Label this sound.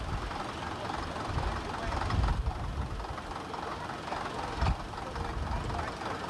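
bus engine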